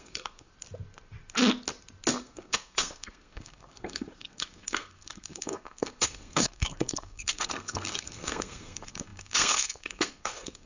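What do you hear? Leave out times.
Close-miked wet mouth sounds from sucking on an apple gel candy tube: an irregular run of sharp lip smacks and tongue clicks.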